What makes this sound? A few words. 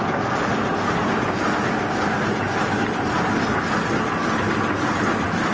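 printing press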